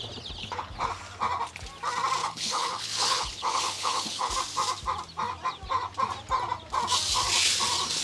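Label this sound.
chicken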